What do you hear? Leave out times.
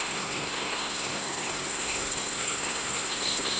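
Insect chorus: a steady high-pitched drone, with a lower chirping trill breaking in several times.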